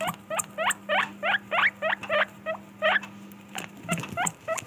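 Guinea pig squeaking: a rapid series of short squeaks, each rising sharply in pitch, about four a second, thinning out to a few scattered squeaks after about three seconds.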